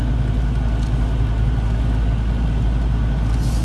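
Steady low rumble of a car driving on a gravel road, heard from inside the cabin: engine and tyre noise.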